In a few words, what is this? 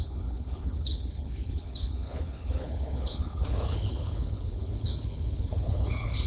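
bird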